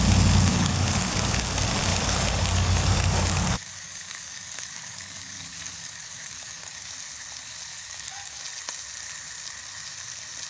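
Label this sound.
frying bacon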